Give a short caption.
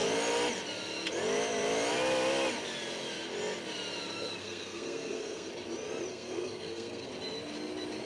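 V8 stock car engines revving up and down hard during a dirt-track race, heard on board.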